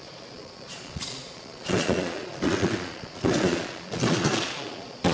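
A gymnast's hands and feet striking a sprung tumbling track (fast track) as he bounces forward along it: a run of heavy thuds, five loud ones roughly three-quarters of a second apart, beginning about two seconds in.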